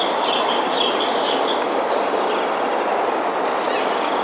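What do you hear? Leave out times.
Outdoor ambience.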